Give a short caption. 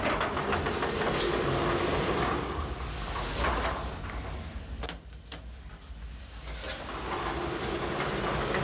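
KONE Stella hydraulic elevator in operation: its sliding doors and the car running make two long stretches of steady noise with a short lull between.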